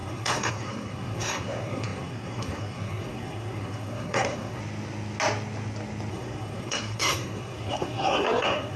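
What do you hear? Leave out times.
Metal utensil clanking and scraping against an aluminium wok, about ten short separate knocks.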